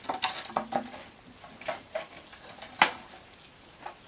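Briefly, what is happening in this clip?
Scattered light knocks and clinks of things being handled.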